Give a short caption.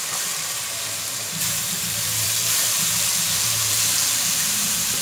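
Rohu fish steaks frying in hot mustard oil in a wok, a steady sizzle.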